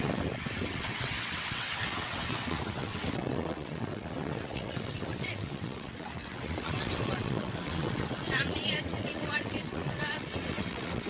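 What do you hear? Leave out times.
Wind buffeting the microphone of a phone filming from a moving vehicle on a city road, with traffic noise underneath.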